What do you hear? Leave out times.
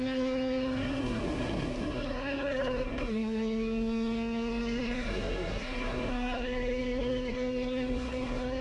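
Honda EG Civic race car's B18 four-cylinder engine running hard, heard inside the stripped-out cabin.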